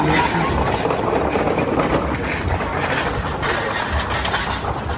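Busy city street noise: an engine running, mixed with the voices of passers-by.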